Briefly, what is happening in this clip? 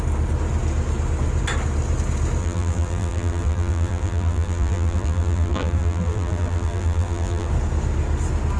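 Shrimp trawler's engine running with a steady low drone.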